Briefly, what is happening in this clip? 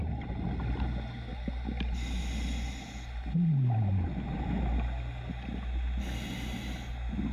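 Scuba diver breathing underwater through a regulator.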